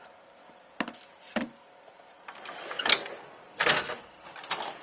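Scattered clicks and clattering knocks of tools and a toolbox drawer being handled, with the loudest knock a little under four seconds in.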